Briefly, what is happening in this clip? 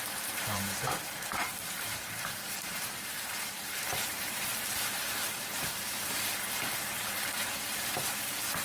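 Food sizzling steadily in hot oil in a pan while a spoon or spatula stirs it, with a few sharp taps of the utensil against the pan.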